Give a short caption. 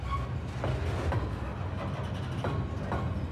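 Container freight train's flat wagons rolling past: a steady low rumble, with repeated sharp clicks in small clusters as the wheelsets cross rail joints.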